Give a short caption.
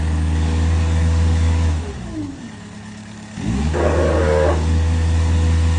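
Haulotte HA12PX articulated boom lift's engine running steadily while the boom is worked.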